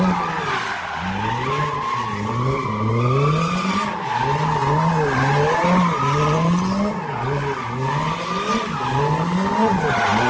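Car drifting: engine revs rising and falling about once a second as the driver works the throttle, with the tyres squealing throughout.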